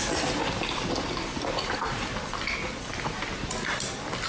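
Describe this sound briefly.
Close-miked ASMR eating sounds: fingers working braised abalone out of its shells in thick chili sauce, making wet, sticky clicks, along with chewing and biting.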